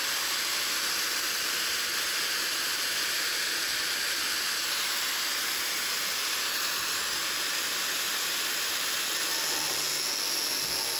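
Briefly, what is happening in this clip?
Electric angle grinder working steel.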